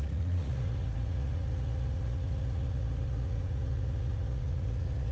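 Engine idling steadily with a deep, even hum, settling into a smooth idle just under half a second in.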